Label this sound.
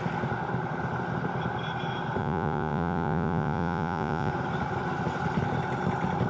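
vehicle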